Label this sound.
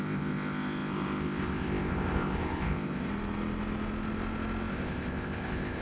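motorcycle engine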